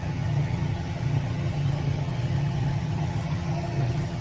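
A steady low mechanical hum with a faint hiss underneath, unchanging throughout.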